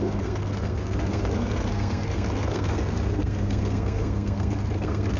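Domestic pigeons cooing over a steady low hum, with a single sharp click about three and a half seconds in.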